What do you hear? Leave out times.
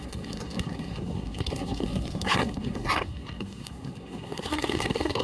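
Mute swans gathered close on a floating pontoon at the water's edge, over a steady low rumble.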